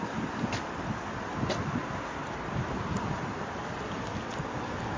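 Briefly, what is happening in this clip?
Steady noise of road traffic from passing cars, with a few faint clicks.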